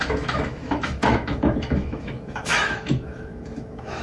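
A few sharp knocks and clunks of tools and a metal bar being handled against a wooden cabinet box, the loudest about a second in and again near three seconds, over quieter rattling.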